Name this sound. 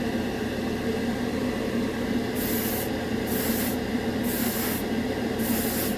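airbrush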